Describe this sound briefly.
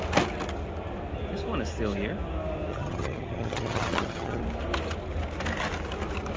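Blister-carded die-cast toy cars being rummaged through in a bin, the plastic packs clicking and clacking against each other at irregular moments, over a steady background of many people talking in a crowded hall.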